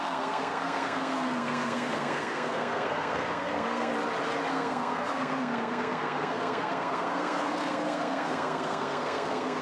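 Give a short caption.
Several 410 winged sprint cars' 410-cubic-inch V8 engines running on a dirt oval, their engine notes rising and falling as they circle the track.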